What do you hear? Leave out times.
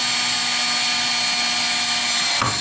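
Cordless drill spinning up quickly to a steady high whine as a small bit drills into the wooden base of a mousetrap car.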